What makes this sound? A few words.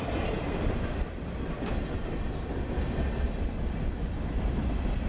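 freight train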